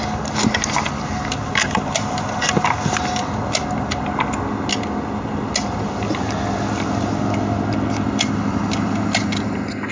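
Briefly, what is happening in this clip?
Scattered light clicks and metallic clinks as a single-shot .22 rimfire youth rifle is reloaded and handled, over a faint steady hum.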